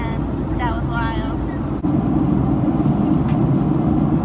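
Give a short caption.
Steady low drone of a jet airliner cabin in flight.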